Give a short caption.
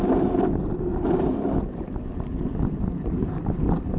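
Wind buffeting the action camera's microphone while a fat bike rolls fast down a dirt trail, its tyres rumbling over the ground, with a few short sharp rattles over bumps.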